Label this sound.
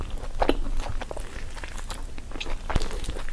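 chewing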